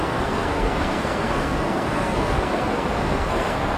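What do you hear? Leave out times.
Lake Superior waves washing against a rocky shoreline: a steady rush of choppy water that swells and eases a little, with some wind.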